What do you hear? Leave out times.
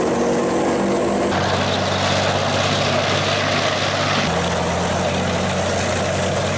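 A military convoy of tracked armoured vehicles (a tank and an infantry fighting vehicle) and army trucks driving past, their engines running steadily.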